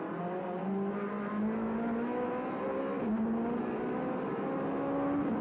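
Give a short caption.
Turbocharged Honda K24 four-cylinder of an EG Civic time-attack car heard from inside the cabin under full throttle, the engine note rising steadily through the revs.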